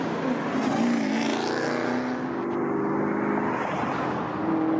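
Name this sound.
car engine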